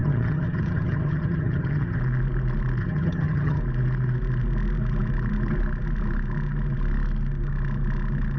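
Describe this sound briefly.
2019 Can-Am Maverick Trail 800 side-by-side's Rotax V-twin engine running at a steady speed, an even drone with no revving up or down.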